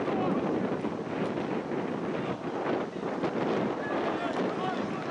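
Wind buffeting the camera microphone in a steady rumbling rush, with voices on the football pitch calling out now and then over it.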